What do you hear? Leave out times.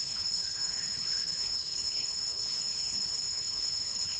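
Steady high-pitched drone of forest insects, two unbroken tones.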